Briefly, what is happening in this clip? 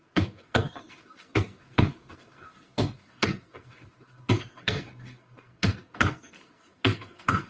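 Leather football being passed against a wall with alternating left and right foot and rebounding.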